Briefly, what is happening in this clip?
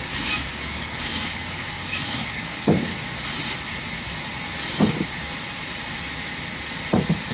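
Vertical band saw running steadily with a high whine and hiss as it cuts branch wood into short chunks.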